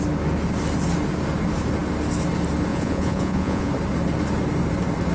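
Marker pen squeaking and scratching on a whiteboard as a ring structure is drawn, in short scattered strokes. A steady low hum runs underneath.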